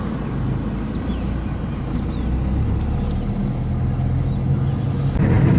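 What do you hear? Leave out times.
Steady engine and road rumble heard from inside a moving car.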